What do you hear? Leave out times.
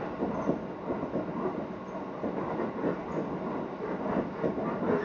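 Cabin noise of a local electric train running along the line: a steady rumble of wheels on the rails, broken by short clicks and knocks from the track throughout.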